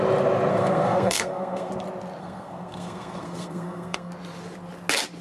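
Plastic wrap being peeled off a wooden drum shell: a rasping tear that cuts off suddenly about a second in, then light crackles and one sharp snap near the end.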